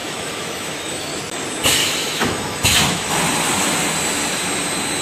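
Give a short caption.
Automatic bucket filling and packing line machinery running steadily, with a faint high steady whine.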